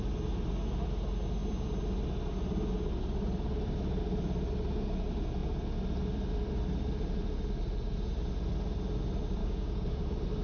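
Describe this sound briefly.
Agusta AW119 helicopter's Pratt & Whitney PT6B-37A turboshaft and main rotor running steadily at idle on the ground, heard from inside the cockpit as a loud, even rumble with a steady hum.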